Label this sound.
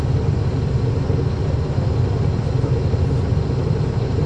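bus engine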